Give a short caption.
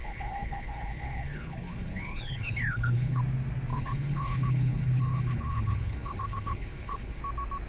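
Morse code (CW) signals heard faintly through a one-transistor JFET regenerative receiver on 40 meters. Whistling tones slide down in pitch as the dial is tuned.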